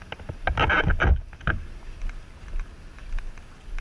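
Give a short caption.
Footsteps of the camera wearer walking on wet pavement, with the body-worn camera jostling at each step.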